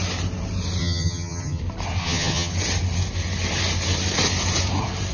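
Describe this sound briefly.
Thin plastic carrier bag crinkling and rustling in irregular bursts as it is handled and pulled open, over a steady low hum.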